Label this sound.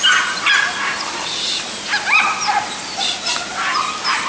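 puppy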